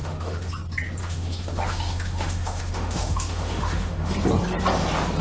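Muddy water sloshing and splashing in a flooded mine tunnel as people move through it, with scattered small knocks, over a steady low hum.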